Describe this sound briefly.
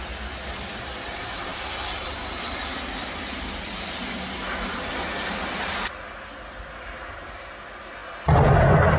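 Rain falling steadily.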